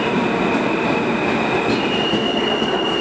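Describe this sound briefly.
New York City Subway R160A train arriving and braking to a stop: a rising rumble of wheels on the rails.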